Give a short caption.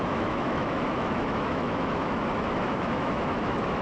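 A tractor engine running steadily.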